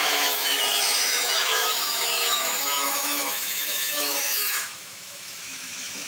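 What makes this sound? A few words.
angle grinder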